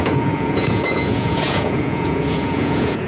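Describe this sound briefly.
Irregular knocks and metallic clinks of hand tools against steel moulding flasks and packed moulding sand while sand-casting moulds are made, over a steady machinery hum with a constant tone.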